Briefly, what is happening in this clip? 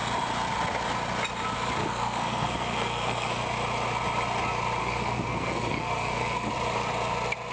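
Small single-cylinder gasoline engine of a BCS 853 walk-behind tractor running steadily under load while its front snow blade pushes icy snow, with light clanking from the barbell weights hung on the wheels as the tractor bumps along.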